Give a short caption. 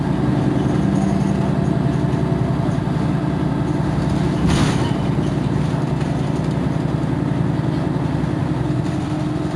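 Mercedes-Benz Citaro G C2 articulated bus idling while stopped.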